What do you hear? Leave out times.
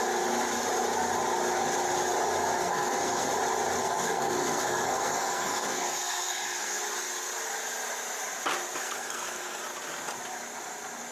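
A ribbon mixer's 10 HP direct-drive motor and heavy-duty gearbox running steadily, turning the stainless ribbon agitator in the empty trough.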